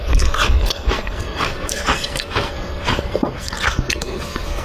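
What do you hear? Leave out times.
Shaved ice being bitten and chewed with dense, irregular crunching cracks, mixed with a spoon scraping through the ice in a plastic tub.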